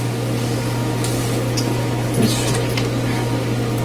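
Room tone: a steady low hum with a few faint scattered clicks and rustles.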